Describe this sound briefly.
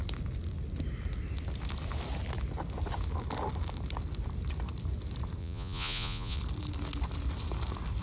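Wind rumbling on the microphone, with scattered light crackles and scrapes from eggs being worked in a small pan over an alcohol stove.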